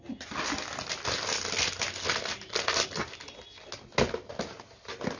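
Gift wrapping crinkling and crumpling as a present is unwrapped: a run of crackling rustles with a few sharper crackles in the second half.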